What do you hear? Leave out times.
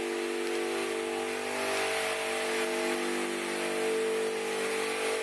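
A steady mechanical drone: machinery running continuously with several held low tones over a hiss, with no change in speed.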